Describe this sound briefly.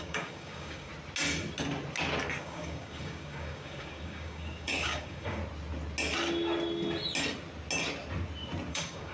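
A metal spatula clinking and scraping against a steel kadai as gram-flour dumplings are turned in frying oil.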